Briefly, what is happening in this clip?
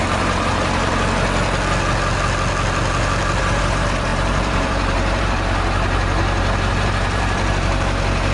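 1997 International 4700 dump truck's diesel engine running.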